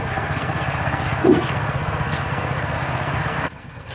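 A steady engine-like drone runs under dry mustard stalks rustling as they are cut and gathered by hand. A short animal call comes about one and a half seconds in, and the drone cuts off abruptly near the end.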